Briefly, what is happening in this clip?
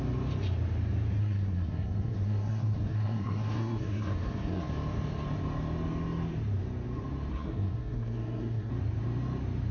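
ATV engines running while riding, the nearest one's pitch stepping up and down with the throttle, along with an on-and-off higher whine.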